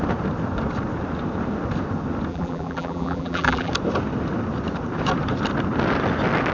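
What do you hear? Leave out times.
Steady road and wind noise from a velomobile rolling along a paved road, picked up by a camera on its nose.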